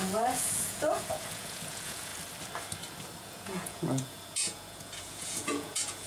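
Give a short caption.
A large frying pan of Pad Thai sauce and ingredients sizzling on the stove.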